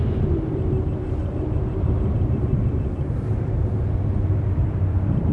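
Steady low outdoor rumble with a faint steady hum above it.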